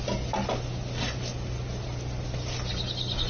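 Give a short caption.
Sparse clinks and knocks of a frying pan and cookware being handled and set down.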